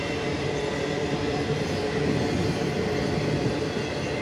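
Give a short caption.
A passing intermodal freight train's cars, loaded with containers and trailers, rolling by close at speed.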